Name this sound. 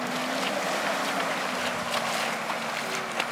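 SUV engine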